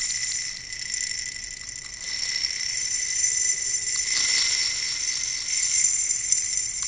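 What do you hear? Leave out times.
Steady high ringing tones from a hand-held cylinder cupped around the microphone, with soft rubbing and a few brief brushing swells as the hands move it.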